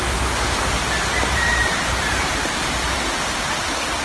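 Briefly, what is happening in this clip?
Steady outdoor noise: wind rumbling on the microphone under an even hiss.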